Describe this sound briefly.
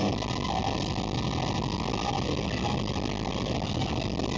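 Metal band playing live, loud and heavily distorted: a dense, steady wall of electric guitars and drums with no single beat or voice standing out.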